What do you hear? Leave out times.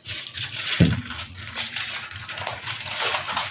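Baking parchment rustling and crinkling as a flammekueche on its sheet is slid onto a wire oven rack, with light clinks from the metal rack.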